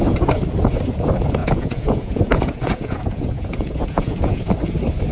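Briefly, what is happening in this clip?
Bicycle riding over a bumpy dirt path: a steady rumble from the tyres and wind on the microphone, with frequent sharp rattles and clicks as the bike and its wire basket jolt over the bumps.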